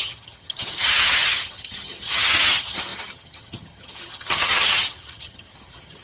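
Dry rustling of a moss-covered figure, fir greenery and white coconut fibre being handled: four swishes, each under a second long, with a soft low knock about three and a half seconds in.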